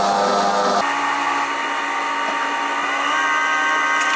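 Espresso machine running as it brews, a steady machine hum. About a second in it drops abruptly to a quieter hum, which rises slightly in pitch about three seconds in.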